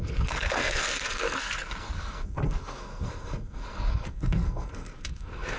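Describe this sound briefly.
A hooked bass splashing at the water's surface beside a small fishing boat while it is brought in, with several knocks on the boat.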